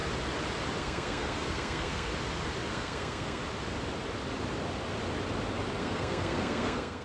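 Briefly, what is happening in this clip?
Steady outdoor rushing noise, even across the range.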